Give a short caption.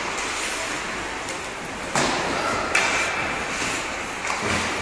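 Ice hockey play in an indoor rink.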